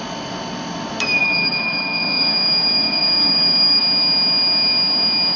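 Induction heater's alarm buzzer: after a click about a second in, a steady high-pitched beep tone comes on and holds, over a low steady hum. The owner suspects an air bubble in the water-cooling loop is setting off the alarm.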